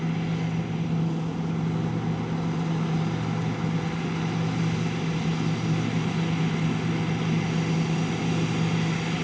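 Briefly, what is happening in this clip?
Diesel engine of large farm harvest machinery running steadily at constant working speed, with an even hum.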